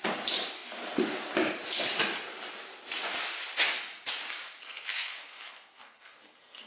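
Nylon and mesh fabric of a cat playpen tent rustling as it is unpacked, with a string of light clinks and knocks from its metal poles and frame. The handling dies down over the last second or so.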